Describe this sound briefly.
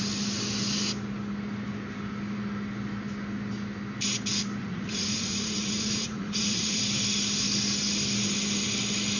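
Gravity-feed airbrush spraying paint in on-and-off bursts of hissing air.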